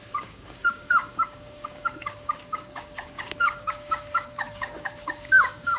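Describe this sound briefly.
Husky puppies whimpering.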